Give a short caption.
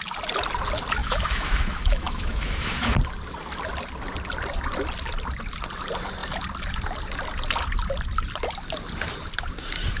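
Small waves lapping and trickling among shoreline rocks.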